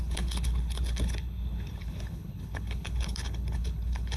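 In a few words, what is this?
hamster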